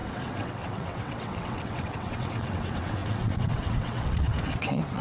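An M16 star chamber brush scrubbing carbon deposits out of a motorcycle cylinder head's exhaust port: a steady, rapid scratching, with a few dull knocks a little past halfway.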